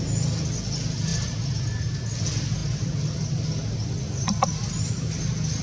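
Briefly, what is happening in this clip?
A steady low motor hum.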